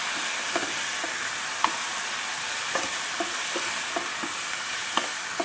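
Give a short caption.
Chopped mustard greens and ground broken rice sizzling in a metal pot, being stirred with a wooden spatula.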